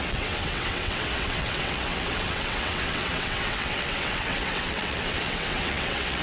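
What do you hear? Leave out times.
Freight train wagons rolling along the track.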